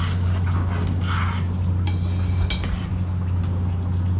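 Metal spoon stirring and scraping inside an aluminium pressure-cooker pot, with a sharp clink of spoon on pot a little after two seconds in. A steady low hum runs underneath.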